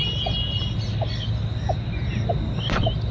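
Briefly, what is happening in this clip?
Outdoor pond-side ambience: a steady low rumble of wind on the microphone, a high chirp repeating evenly throughout, and a couple of thin held calls early on. A few sharp knocks come through.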